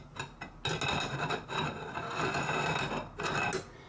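Steel and friction clutch plates from an E4OD automatic transmission clinking and scraping against the metal clutch drum as they are pulled out by hand. A few light clicks come first, then a longer metallic rattle with ringing, then one more clink.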